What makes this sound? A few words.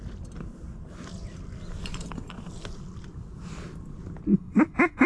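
duck call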